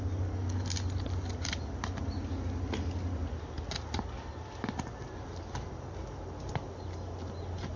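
Knife cutting and scraping the charred skin off a roasted breadfruit: irregular short scrapes and clicks, roughly one a second.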